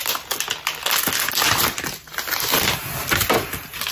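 Gift wrapping paper being torn and crumpled as a taped present is unwrapped, with irregular crinkles and rips.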